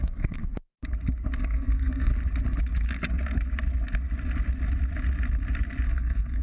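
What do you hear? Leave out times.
Steady loud rumble of wind buffeting the microphone of a camera on a mountain bike descending a loose gravel track, mixed with tyre and frame noise.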